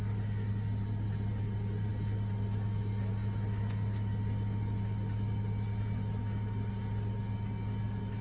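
Steady cabin drone of a McDonnell Douglas MD-88 airliner standing on the ramp: a low, even hum with a faint high whine held over it.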